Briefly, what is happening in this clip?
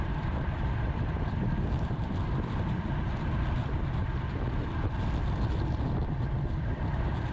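Steady rush of wind and road noise picked up by a bicycle-mounted GoPro riding at race speed.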